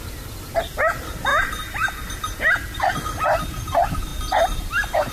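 Hunting dog baying on a hare's trail: a steady run of short, yelping barks, two or three a second, starting about half a second in.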